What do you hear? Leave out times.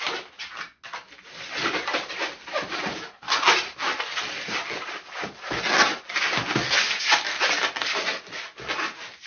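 Latex 260 modelling balloon squeaking and rubbing as it is squeezed and twisted into bubbles and pinch twists, in spells broken by brief pauses.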